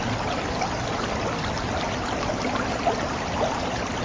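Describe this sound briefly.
Steady rush of flowing water, like a stream running over stones, with small splashy ticks scattered through it.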